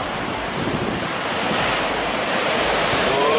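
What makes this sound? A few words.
ocean waves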